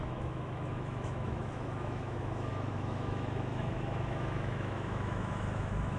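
Street traffic: a motor vehicle's engine running with a steady low hum over general city street noise.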